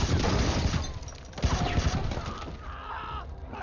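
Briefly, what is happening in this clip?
Bursts of automatic rifle fire.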